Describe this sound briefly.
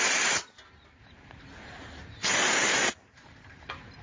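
Compressed air blasting out of a truck's air tank drain valves with a loud hiss as they are pulled open.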